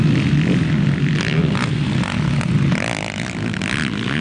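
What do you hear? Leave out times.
Racing quad (ATV) engines revving hard as several quads accelerate over the dirt track, their pitch rising and falling and overlapping as they pass.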